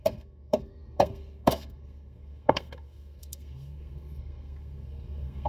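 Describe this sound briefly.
Rubber mallet hammering the cut sheet-metal lip of a car's rear wheel well to bend it back.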